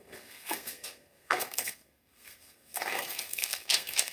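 Metal kitchen tongs clicking and scraping on a foil-lined baking sheet as stuck slices of baked hog jowl are pried up. Scattered clicks first, a lull of about a second in the middle, then a quicker run of scraping.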